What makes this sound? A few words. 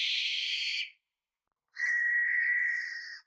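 owl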